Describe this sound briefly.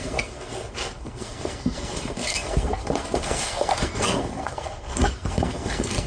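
Diamond painting canvas being rolled by hand against a table: light rustling and crackling of its plasticky canvas, with small scattered clicks.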